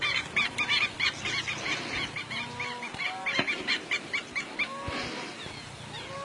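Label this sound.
bird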